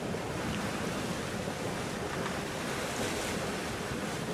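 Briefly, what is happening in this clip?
Rough sea rushing and breaking along the hull of a Sadler 25 sailing yacht, with strong wind buffeting the microphone.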